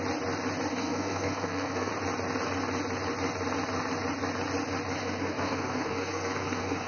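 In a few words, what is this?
truck engine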